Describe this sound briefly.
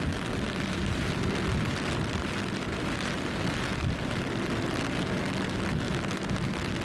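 Steady typhoon rain falling on a city street, with a low rumble of traffic underneath.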